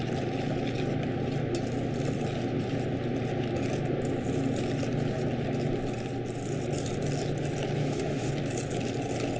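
Wire balloon whisk beating flour into egg yolks and sugar in a stainless steel bowl for pastry cream, its wires scraping and clicking irregularly against the bowl, over a steady low hum.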